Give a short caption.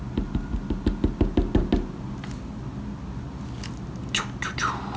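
Brass lock cylinder plug being tapped to knock its pins out one at a time.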